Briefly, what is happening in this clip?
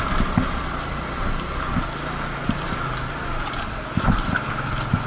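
Motorcycle engine running at low speed over a rough gravel road.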